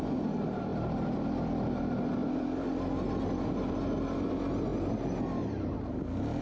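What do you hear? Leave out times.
Kawasaki ATV engine running under throttle as the quad is ridden, its pitch rising and falling with speed-ups and easings-off.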